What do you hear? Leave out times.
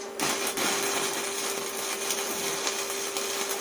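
Stick-welding arc from an Evrolux IWM190 inverter welder burning an LB basic-coated (low-hydrogen) electrode in the overhead position.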